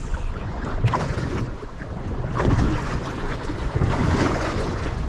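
Wind buffeting the microphone over choppy water, with waves lapping against a small plastic boat's hull in irregular surges.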